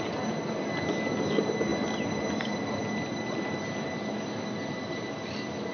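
CAF Urbos 3 tram rolling slowly past close by: a steady rumble of wheels on rail, with a thin, high, steady whine held throughout.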